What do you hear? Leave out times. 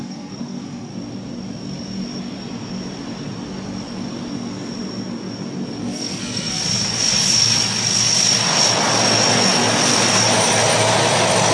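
The four Allison T56 turboprop engines of a Lockheed C-130 Hercules running as the aircraft rolls past on the runway, with a steady high turbine whine over the propeller noise.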